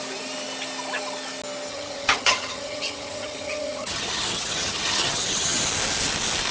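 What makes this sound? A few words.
angle grinder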